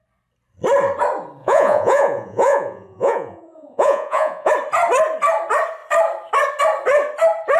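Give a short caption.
Two American Eskimo dogs howling together, a dense run of wavering yip-howls, with two short dead gaps.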